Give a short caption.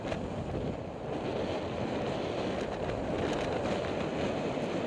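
Motorcycle riding along, heard from a camera mounted on the bike: steady wind noise on the microphone over the running engine.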